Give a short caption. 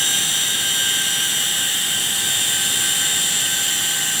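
Gulfstream G150 business jet's Honeywell TFE731 turbofans running on the ground: a steady high whine of several tones over a constant rush of air.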